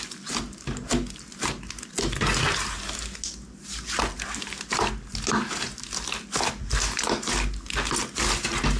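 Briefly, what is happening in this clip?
Glossy clear slime being squished and stretched by hand: a dense run of irregular sticky crackles and pops, with soft low thumps.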